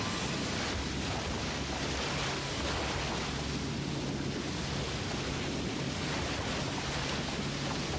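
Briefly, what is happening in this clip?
Big whitewater rapid: a heavy, steady rush of river water pouring and crashing through rocks.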